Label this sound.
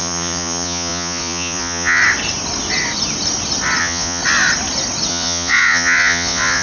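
bird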